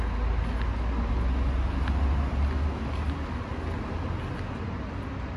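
Low outdoor rumble over a steady background hiss, swelling about one to two seconds in and then easing off.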